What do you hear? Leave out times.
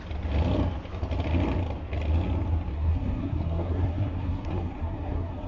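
Supercharged 440 stroker V8 of a 1971 Dodge Demon running with a deep rumble that swells in uneven pulses as the car pulls away, fading steadily as it drives off.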